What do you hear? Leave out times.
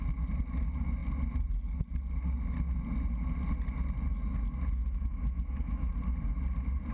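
Steady low rumble of wind buffeting a bike-mounted GoPro's microphone, mixed with tyre and road noise from a bicycle rolling along at riding speed.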